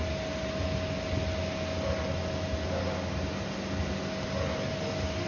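Car engine idling, heard from inside the cabin: a steady low rumble with a constant hum over it.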